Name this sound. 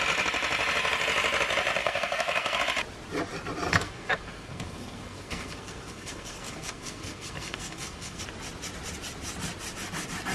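hand mixer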